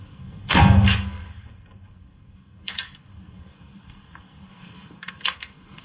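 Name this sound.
rifle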